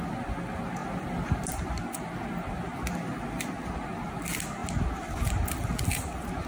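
Clear tape crinkling and clicking as fingers fold and press it around a paper cloud squishy, in scattered sharp ticks over a steady low hiss, busiest a little past the middle.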